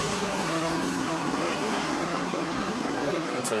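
Street-sweeper vehicle running close by outside, a loud steady rushing noise with a faint hum under it.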